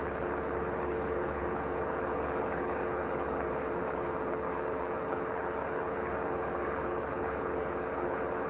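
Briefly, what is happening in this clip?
Solo 210 single-cylinder two-stroke paramotor engine and propeller running steadily in flight, holding an even throttle with no change in pitch.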